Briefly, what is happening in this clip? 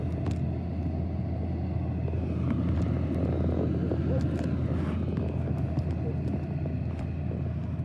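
A vehicle engine running steadily, its pitch shifting slightly now and then.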